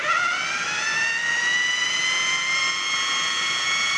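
Food processor motor starting up and running, its whine rising in pitch over the first couple of seconds and then holding steady as it blends chickpeas, tahini and lemon into hummus.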